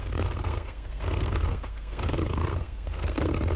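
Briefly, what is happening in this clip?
Slow fingernail scratching on a textured fabric-covered sunglasses case: a run of short scratching strokes with brief pauses between them, over a steady low hum.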